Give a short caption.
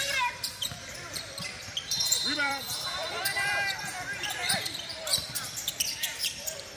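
Basketball bouncing on a hardwood gym floor during play, with voices of players and spectators ringing through a large gym. Short high squeaks come now and then.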